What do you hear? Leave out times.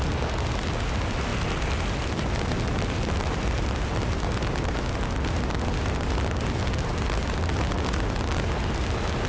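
Dirt bike running steadily at speed, its engine mixed with heavy wind buffeting on the microphone.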